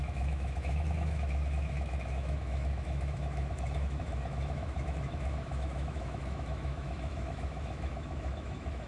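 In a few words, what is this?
car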